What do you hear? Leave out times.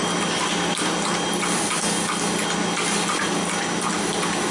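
Miniature dachshund lapping water from a bowl.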